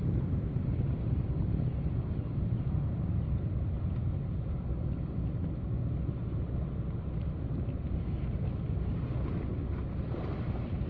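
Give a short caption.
Steady low wind rumble on the microphone mixed with the engine of a small harbour workboat motoring past across the water.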